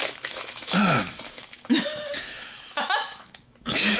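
Plastic snack wrapper crinkling as it is handled, broken by three short vocal sounds about a second apart.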